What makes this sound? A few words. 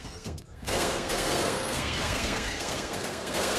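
gunfire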